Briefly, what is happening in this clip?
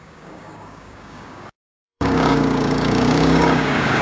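Propane forklift engine running, with its back-up alarm beeping in two runs of evenly spaced high beeps.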